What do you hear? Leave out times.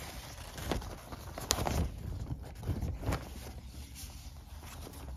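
Thin printed fabric flag rustling and crinkling as it is unfolded and spread out by hand.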